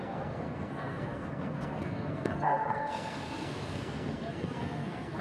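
A dog barking twice during an agility run, over the steady background noise of a large indoor arena.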